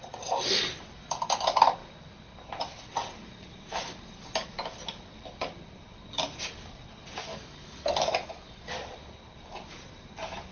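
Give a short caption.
Irregular light clicks, taps and short plastic rattles of a CX-20 quadcopter's propellers and prop nuts being handled and fitted onto the motors by hand.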